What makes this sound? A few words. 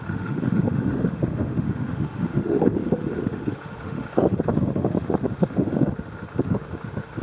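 vehicle engine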